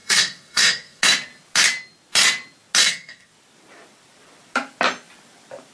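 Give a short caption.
Hand hammer striking a hot rivet on an anvil to set it, joining a forged hook to an iron back strap.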